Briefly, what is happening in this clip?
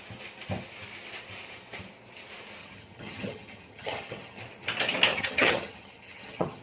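Pork and potatoes frying in a glass-lidded pan on an electric stove, with a faint steady sizzle. Scattered clicks and knocks sound over it.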